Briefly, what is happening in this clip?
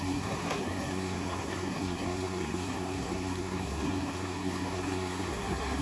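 Heavy diesel engines of a crawler excavator and a Komatsu D85EX bulldozer working in rock, a steady deep drone.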